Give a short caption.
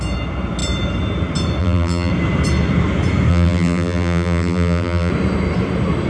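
Siemens light rail train running on street track, its steady electric hum joined by high-pitched whining wheel-squeal tones that grow as it approaches.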